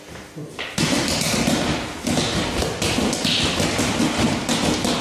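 A fast flurry of open-palm slaps and fist strikes on a rubber torso training dummy, a dense run of sharp slaps and thuds, several blows a second, starting about a second in.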